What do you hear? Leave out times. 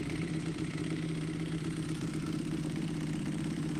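Motorcycle engine idling steadily while it warms up, after years of standing unused.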